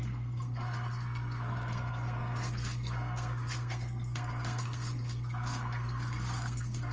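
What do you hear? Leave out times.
Steady low hum with faint hiss; no clear event stands out.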